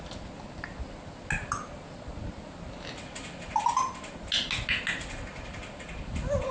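A pair of African grey parrots making sharp clicks, bunched in a quick series about three and a half to four and a half seconds in, with a couple of short, soft whistled chirps.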